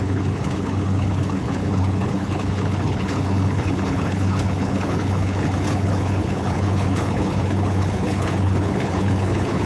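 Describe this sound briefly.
Kubota DC60 combine harvester running steadily, a low engine hum with an even pulse. It grows louder as the machine comes closer through the rice field.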